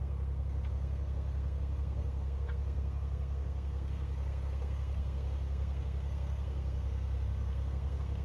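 Mini excavator engine idling steadily, with a couple of faint clicks about a half and two and a half seconds in as a steel pry bar levers the rubber track back onto the front idler.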